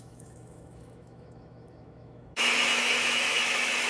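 An Oster countertop blender switches on abruptly about two-thirds of the way in and runs at a steady speed, a loud even whir over a constant motor hum, puréeing fermented jalapeños in brine and vinegar. Before it starts there is only a faint low hum.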